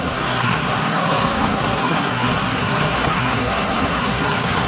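Steady drone of running machinery with a low hum, and a brief high hiss about a second in.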